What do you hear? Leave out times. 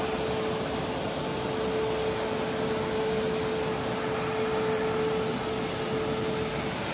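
Christ Genius Vitesse automatic car wash running: a steady loud rush of machinery.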